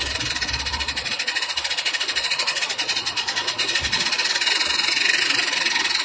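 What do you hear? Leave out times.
Roundhouse 16mm-scale live-steam model of a Vale of Rheidol tank locomotive running: a rapid, even patter of small exhaust beats over a steady hiss of steam.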